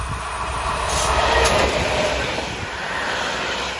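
Class 216 diesel-hydraulic locomotive passing close by with its engine running, loudest about one and a half seconds in. A passenger coach then rolls past with the rumble of wheels on the rails.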